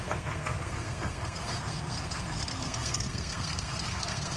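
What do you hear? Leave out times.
Turbocharged diesel engine of a John Deere 4020 Pro Stock pulling tractor idling loudly and steadily.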